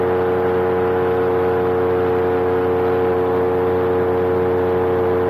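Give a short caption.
Paramotor engine and propeller running steadily at constant cruise throttle: one unchanging buzzing pitch with no rise or fall.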